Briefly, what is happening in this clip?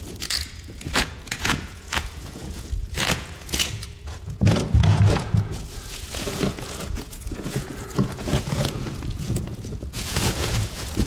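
Pink anti-static bubble-wrap bag being crinkled, pulled and torn off a Tesla Wall Connector, in irregular crackles and rips. A few dull knocks of the unit against its cardboard box.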